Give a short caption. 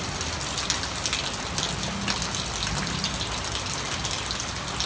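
Steady rain falling on banana plants, a constant hiss dotted with the small ticks of drops striking the broad leaves.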